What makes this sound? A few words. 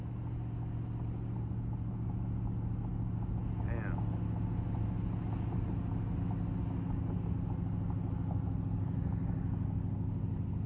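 car engine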